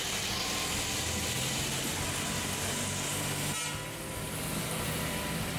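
Busy street traffic: vehicle engines running and tyres hissing on a wet road as a jeepney drives past, with a short rapid rattle a little before the 4-second mark.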